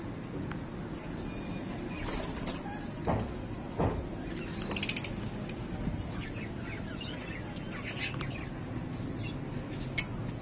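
Caged white lovebirds fluttering their wings and giving a few short, high chirps, with a quick run of sharp calls about five seconds in and one sharp chirp near the end.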